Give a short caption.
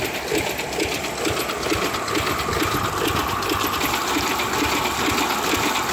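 10-horsepower farm engine running steadily, with an even, regular beat.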